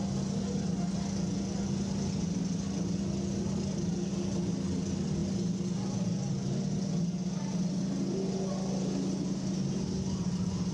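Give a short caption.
Engine of a large passenger launch running steadily while under way on the lake, a constant low hum.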